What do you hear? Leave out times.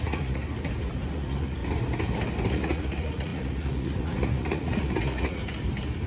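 Train rolling past close by: a continuous steady rumble of wheels running on the rails.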